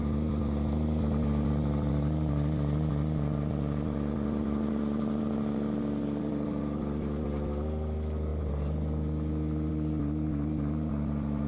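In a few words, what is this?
boat engine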